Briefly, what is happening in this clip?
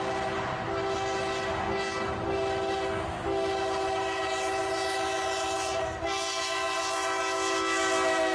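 Nathan K5LA five-chime horn on a Norfolk Southern Dash 9-44CW locomotive blowing long blasts in a horn show.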